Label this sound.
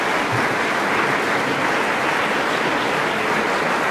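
applause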